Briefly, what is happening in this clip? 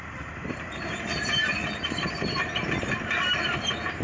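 Caterpillar D6D crawler dozer running, its diesel engine working under load while the steel tracks clank and clatter.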